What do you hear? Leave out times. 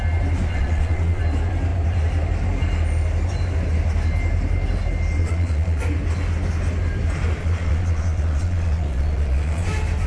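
Freight train of covered hopper cars rolling past with a heavy steady rumble.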